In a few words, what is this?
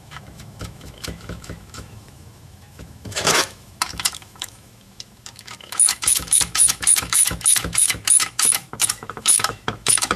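ratchet wrench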